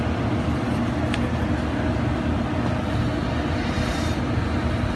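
Steady low rumble and hum of running machinery, even throughout, with a faint click about a second in.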